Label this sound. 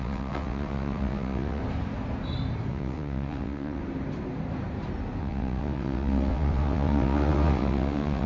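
traffic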